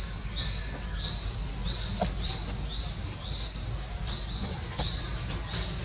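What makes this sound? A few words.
bird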